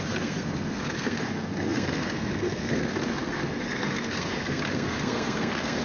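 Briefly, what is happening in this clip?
Twin-shaft shredder's toothed cutters chewing up a board: a loud, dense, continuous crackling and crunching.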